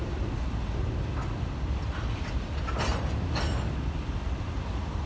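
Freight train of covered hopper cars rolling past, a steady low rumble with a few short, sharp metallic clanks, the strongest about three seconds in and again half a second later.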